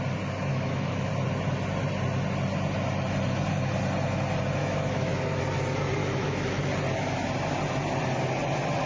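Solis 27 hp compact diesel tractor engine running steadily at an even speed.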